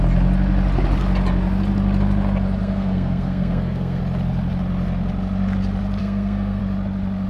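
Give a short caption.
A Nissan Navara 4x4's engine running under load as it climbs a steep dirt track, slowly fading as it moves away.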